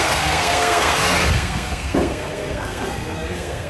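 An indistinct voice in the first second and a half over a steady low background rumble, which then carries on alone, somewhat quieter.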